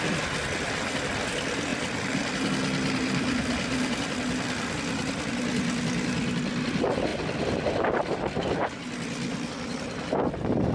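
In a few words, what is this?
scooter engine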